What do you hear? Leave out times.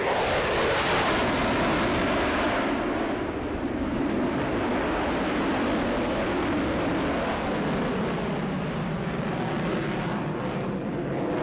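Jet noise from an F-22 Raptor's twin F119 turbofans as the fighter passes close by, loudest and falling in pitch as it goes past.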